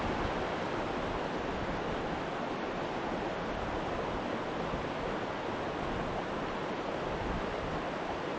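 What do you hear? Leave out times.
Stream water rushing steadily, with wind rumbling on the microphone.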